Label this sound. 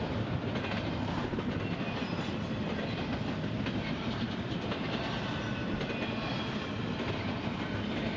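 freight train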